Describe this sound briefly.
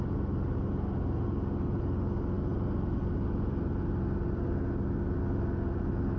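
Robinson R22 helicopter in flight: its piston engine and two-blade main rotor give a steady drone that holds the same pitch and level throughout.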